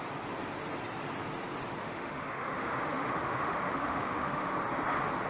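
Steady rushing noise, like air or distant machinery, with no distinct events; it grows somewhat louder about halfway through.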